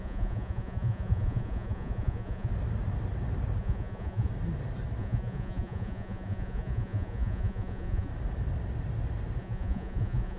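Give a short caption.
Steady low rumble of a car driving slowly on a snow-covered road, heard from inside the cabin: engine and tyre noise with no sharp events.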